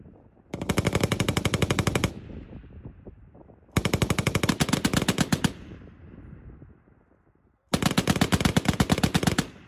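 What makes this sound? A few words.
machine gun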